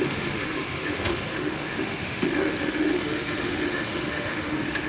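MakerBot 3D printer printing: its stepper motors whir in tones that change pitch as the extruder head moves back and forth along its rods, over the steady hum of the fans.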